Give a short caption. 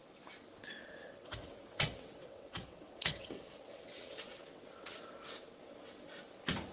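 Sharp metallic clicks as a small bullet-shaped brass lighter is handled.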